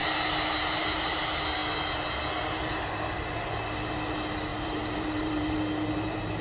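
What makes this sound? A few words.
jet engine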